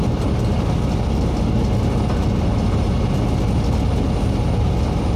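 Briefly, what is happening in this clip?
A train running steadily along the line: a continuous low rumble of locomotive engine and wheels on the rails, even in level throughout.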